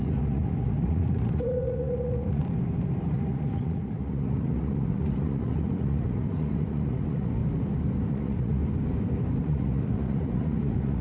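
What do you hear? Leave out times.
Airbus A320 cabin noise on approach: a steady roar of the engines and the airflow over the fuselage, heard from a seat over the wing.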